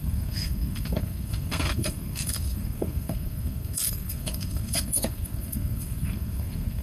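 Scattered light clicks and taps of small hand tools against the plastic and glass of a Samsung Galaxy Tab A T295 tablet being taken apart, the two sharpest a little past halfway.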